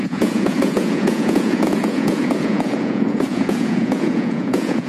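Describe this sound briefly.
Fireworks display: a rapid, continuous string of bangs from bursting aerial shells over steady crackling.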